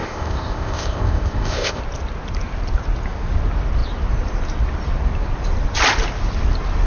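Water dripping and splashing as a wire-mesh funnel crayfish trap is handled over a pond's edge, with two brief louder splashes, about one and a half seconds in and about five and a half seconds in, over a steady low rumble.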